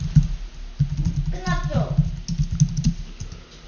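Typing on a computer keyboard: a run of quick keystrokes that thins out near the end, with a brief voice about halfway through.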